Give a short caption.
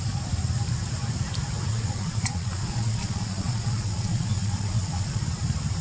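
Outdoor background sound: a steady low rumble under a faint, steady high-pitched drone.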